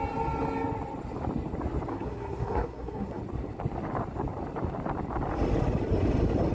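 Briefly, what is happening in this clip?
The moving train's horn sounds in steady blasts.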